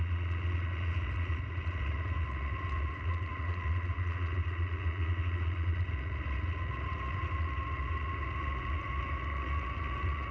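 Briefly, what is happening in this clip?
Yamaha motorcycle riding on a wet road: a loud, steady low rumble of wind on the microphone and engine, with a faint whine that slowly rises and falls in pitch a couple of times.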